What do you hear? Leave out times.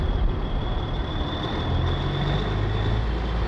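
1984 Peterbilt 362 cabover's diesel engine running as the truck is driven, with a steady high whine over the engine and its note shifting a few times.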